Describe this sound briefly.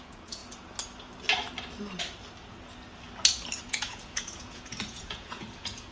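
Close-up eating sounds of a bowl of pho: slurping noodles and broth and wet chewing, with short, scattered clicks of a metal spoon and chopsticks against a ceramic bowl.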